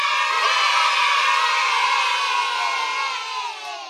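A group of people cheering and shouting together, many voices at once. The cheering fades away near the end.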